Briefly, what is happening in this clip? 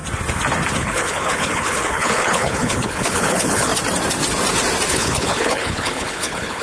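Narrow-gauge steam locomotive's whistle.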